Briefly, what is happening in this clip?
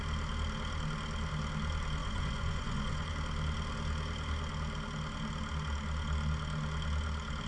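Cessna 172 Skyhawk's piston engine and propeller droning steadily at approach power on final approach.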